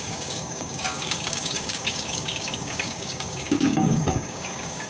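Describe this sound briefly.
Steady hiss from a lit gas burner under a cooking pot, with a few short clanks of the pot's glass lid being handled.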